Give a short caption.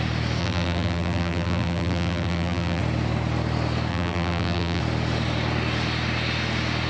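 Fairchild Metroliner's twin turboprop engines running at taxi power: a steady low propeller hum with a hiss of turbine noise above it.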